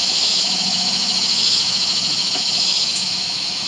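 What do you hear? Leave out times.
Swamp cicada (Neotibicen tibicen) calling: a loud, high, buzzing drone.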